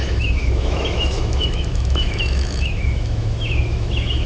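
Short high chirps that dip in pitch, repeating about twice a second, over a steady low rumble.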